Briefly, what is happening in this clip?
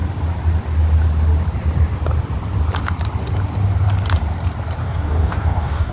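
Wind buffeting the microphone, a low rumble that rises and falls, with a few scattered clicks from handling the camera.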